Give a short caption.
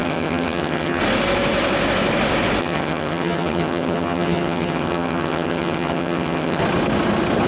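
Car driving along a narrow country lane: steady road and tyre noise with a constant engine hum.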